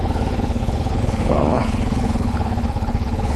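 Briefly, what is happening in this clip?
Single-cylinder engine of a TVS Apache RR310 motorcycle idling steadily at standstill, with a fast, even pulsing beat.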